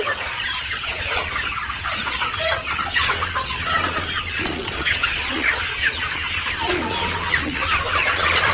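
A flock of free-range local-breed chickens clucking, many short calls overlapping one another without pause.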